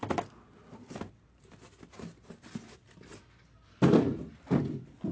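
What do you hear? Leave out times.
A run of irregular dull thunks and knocks from objects being handled.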